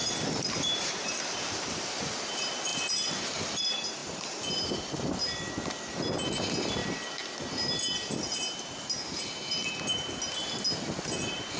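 Wind chimes ringing on and off at a few fixed high pitches, over a rushing background noise that swells now and then.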